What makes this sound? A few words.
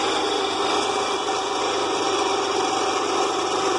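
belt grinder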